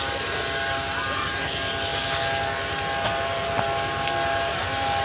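Steady mechanical hum made of several held tones over a low rumble, with one sharp click about two-thirds of the way in.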